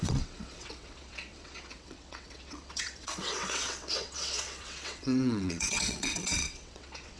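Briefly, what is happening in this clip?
Metal spoon and fork clinking and scraping against a ceramic plate, a series of separate sharp clinks with a stretch of scraping, as the spoon works through ground beef and its rendered fat.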